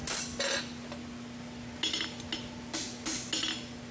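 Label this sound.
hammer on anvil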